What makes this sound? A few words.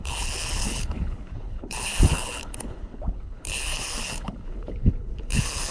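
fishing reel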